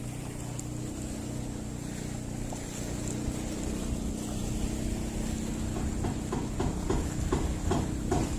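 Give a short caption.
Small boat's engine running with a steady low hum.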